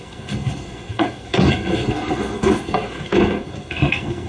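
Toiletry bottles being set down and shuffled inside a bathroom cabinet: several separate knocks and clatters.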